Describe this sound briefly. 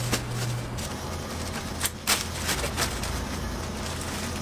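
Plastic bread bag rustling and crinkling as a gloved hand reaches in for a slice, over a steady low hum.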